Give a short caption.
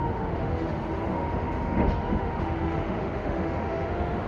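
Tobu 10030 series electric train running steadily, heard from inside a passenger car: a constant rumble of wheels on rail with a steady motor and gear whine and a few light rail-joint clicks.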